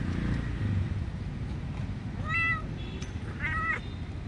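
Kitten mewing: three short, high-pitched mews, one right at the start, one about two and a half seconds in and another a second later, over a steady low rumble.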